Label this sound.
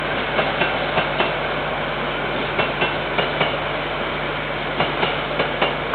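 train wheels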